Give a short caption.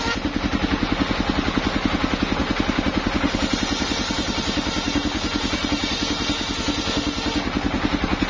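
Homemade engine-driven circular sawmill running steadily, the engine's even fast pulsing under the hiss of a large circular saw blade ripping along wooden boards. The cutting noise shifts a little as the boards are fed through.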